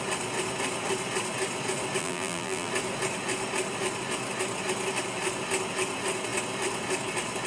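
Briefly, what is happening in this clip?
A homopolar motor running: a copper wire spins around a C battery standing on neodymium magnets, its ends brushing the magnets on every turn in a fast, even rattle.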